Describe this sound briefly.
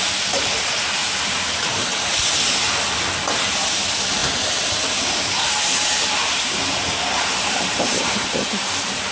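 Whole marinated chicken frying in hot mustard oil in a pan: a steady sizzling hiss, with a few light knocks of the slotted spatula against the pan as the chicken is moved about.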